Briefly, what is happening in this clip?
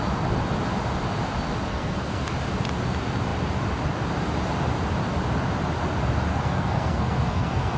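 Airliner jet engine noise, a steady loud rush.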